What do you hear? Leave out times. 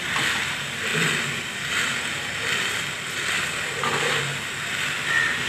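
Steady hiss of a kadai of water heating under a steaming plate of ribbonfish pieces, swelling and easing gently.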